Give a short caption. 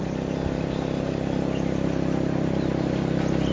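A motor engine running at a steady pitch, slowly growing louder, with a few short high bird chirps above it.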